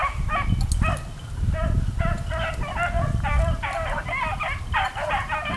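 A pack of beagles baying on a rabbit's trail, many overlapping cries repeating without a break, over a steady low rumble.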